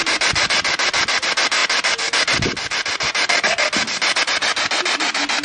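PSB7 spirit box sweeping through radio stations: rapid, evenly chopped static with brief snatches of broadcast sound.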